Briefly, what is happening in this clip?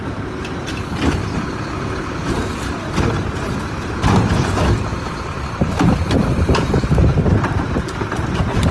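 Front-loader garbage truck idling.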